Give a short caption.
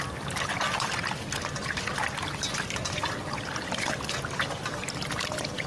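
A hand squelching and rubbing pieces of goat head meat in a steel bowl of water, the water sloshing and trickling in many irregular splashes as the meat is washed.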